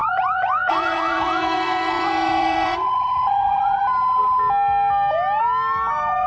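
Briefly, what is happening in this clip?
Sirens of several fire engines sounding together after being switched on all at once.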